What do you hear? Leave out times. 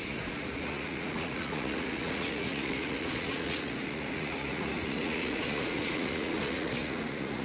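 PKP class EU07 electric locomotive and its passenger coaches rolling past at close range, loud. A whine climbs in pitch as the locomotive picks up speed and fades away as it passes. The coaches follow with a steady rolling roar and irregular clickety-clack of wheels over rail joints.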